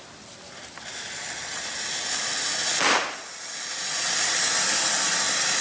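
Burning Diwali fireworks hissing as they spray sparks, with one sharp cracker bang about two and a half seconds in, the loudest sound; the hiss then picks up again and holds steady.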